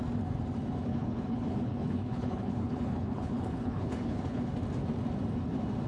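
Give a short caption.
Steady drone of an airliner cabin while the plane descends to land: jet engines and rushing air.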